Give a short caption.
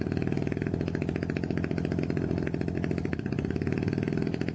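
Small engine of a Pengor Penguin amphibious ATV running with a rapid, steady putter under way.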